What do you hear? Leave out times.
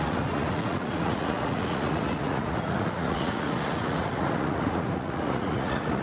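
A New Jersey Transit bilevel commuter train rolls out past the platform, its cars rumbling by.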